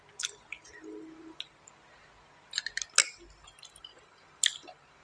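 Close-miked wet eating sounds: chewing with several sharp lip smacks and wet clicks, from someone eating spicy papaya salad and boiled snail meat.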